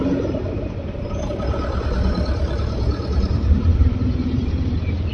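Steady low rumble with outdoor background noise.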